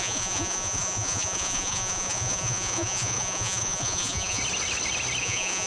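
Steady high-pitched trill of insects, cricket-like, with faint scrapes and clicks from gloved hands digging potatoes out of loose soil. A brief chirping comes in about four seconds in.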